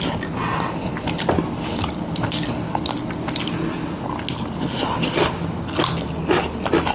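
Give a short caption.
Two people eating chicken biryani by hand: chewing and biting with frequent irregular small clicks and taps, over a low steady hum.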